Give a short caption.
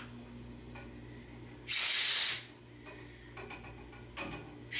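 Two short blasts of compressed air hissing from a shop air line fitting.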